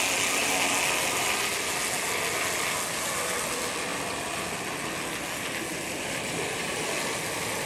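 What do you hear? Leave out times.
S-scale model streetcar running along the layout's track, a steady mechanical whirring and clicking of its small motor and gears over a noisy room background.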